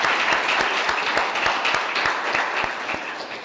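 Audience applauding: a dense spread of many hands clapping that begins to taper off near the end.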